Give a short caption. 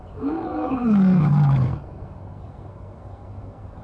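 Lioness roaring.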